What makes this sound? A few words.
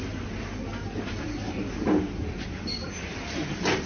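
room tone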